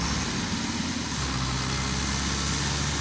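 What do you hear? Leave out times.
Tractor engine running steadily under a pull.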